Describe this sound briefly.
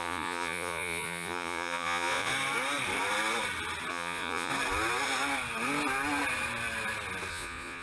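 Motocross dirt bikes racing, the nearest bike's engine revving up and dropping back over and over as the rider works the throttle and gears through the corners, with other bikes close by.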